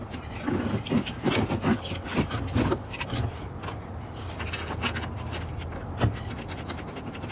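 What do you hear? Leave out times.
Hands working on an ARB twin air compressor's wiring harness and harness box: scattered clicks, taps and light scraping as plugs are connected and small screws refitted.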